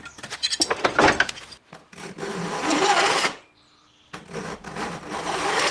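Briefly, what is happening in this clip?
Hand file rasping across the steel teeth of an old Japanese maebiki saw in repeated strokes with short pauses between them, sharpening the teeth.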